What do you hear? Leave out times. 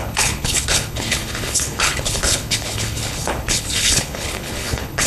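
Tarot cards being shuffled and handled by hand: a run of irregular soft clicks and rustles.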